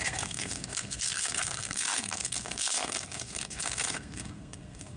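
Foil trading-card pack wrapper crinkling and being torn open by hand, loudest in the middle and stopping about four seconds in.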